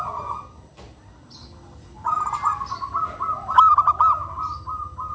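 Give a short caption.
Zebra dove (local perkutut) singing.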